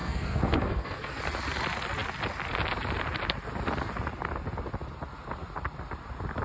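Wind buffeting the microphone over a steady rumble of road traffic, heaviest in the first second and then easing.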